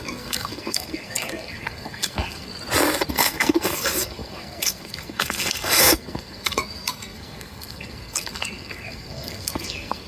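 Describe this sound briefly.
Close-up eating sounds: wooden chopsticks clicking against the bowl, with chewing and noisy mouthfuls of rice and meat. A thin steady high insect tone hums behind.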